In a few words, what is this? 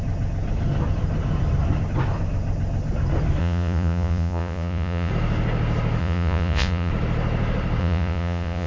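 boat engine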